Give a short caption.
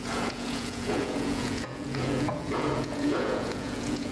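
A utensil scraping and knocking against a pan as pan-cooked BBQ chicken pieces are lifted out onto a plate, with scattered short knocks over a steady low hum.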